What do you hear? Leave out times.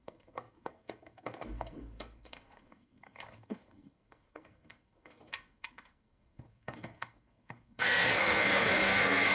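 Electric mini food chopper blending zucchini pesto. After several light plastic clicks and knocks.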